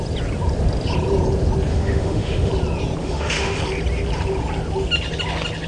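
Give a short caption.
Wild birds chirping and calling in short bursts, over a steady low electrical hum.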